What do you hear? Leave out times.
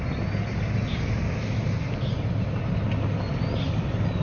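Toyota Land Cruiser's 4700 cc V8 running with a steady low hum as the vehicle crawls slowly over a snowy track.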